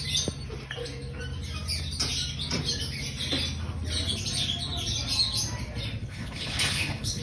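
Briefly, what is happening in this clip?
Plastic food container knocked and scraped against a stainless steel bowl as food is emptied into it: irregular sharp knocks and clatter.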